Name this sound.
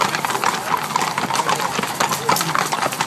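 horse hooves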